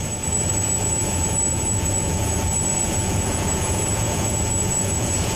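Electrostatic disk spray booth running: a steady, unbroken mechanical rumble with a thin, constant high whine over it.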